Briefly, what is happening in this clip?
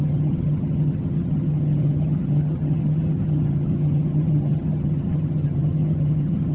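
Steady low cabin rumble inside a Boeing 747-8 in its climb after takeoff: the four General Electric GEnx-2B engines and the airflow over the fuselage, an even, unchanging drone.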